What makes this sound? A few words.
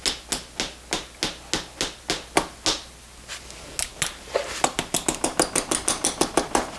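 hair stacker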